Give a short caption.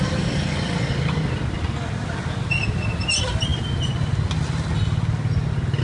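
Motor vehicle engines running in street traffic.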